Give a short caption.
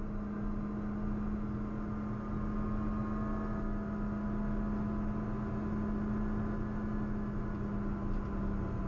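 JCB Fastrac 4220 tractor's six-cylinder diesel engine running steadily under load while it pushes a snow plough, over a dense low rumble.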